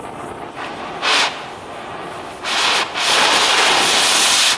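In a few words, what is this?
cutting torch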